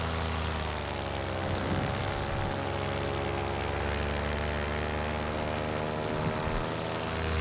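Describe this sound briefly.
Paramotor's Vittorazi Moster 185 two-stroke engine and propeller running at steady cruise power in flight.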